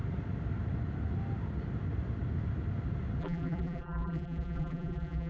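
Wind rumbling steadily on the microphone, with a single sharp crack about three seconds in, from the pitch at home plate.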